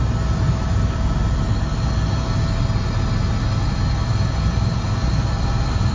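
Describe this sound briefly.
Helicopter heard from inside the cabin in flight: a steady low rotor and engine drone with a constant whine held over it.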